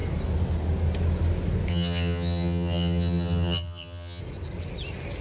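Low steady rumble that drops off abruptly about three and a half seconds in, with small birds giving short high chirps and quick falling whistles over it.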